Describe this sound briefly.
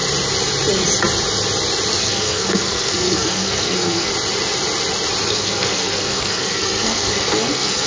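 Chicken pieces with onion and garlic frying in a nonstick wok with a steady sizzle, while a wooden spatula stirs them, giving irregular sharp knocks and scrapes against the pan.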